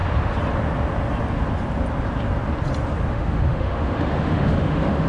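Steady low outdoor rumble and noise, with a few faint clicks about halfway through as the pellet grill's lid is lifted open.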